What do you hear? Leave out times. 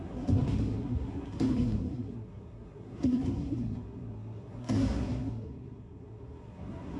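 Front-load garbage truck working: its diesel engine runs under load while the forks come down.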